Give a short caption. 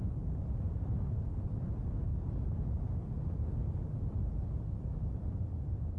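Steady low rumbling noise with no pitch to it.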